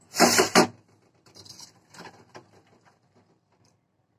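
Hot water sloshing and being poured from a nonstick frying pan into a steel bowl: a loud splashy burst about half a second in, small crackles and drips after it, and another short splash near the end.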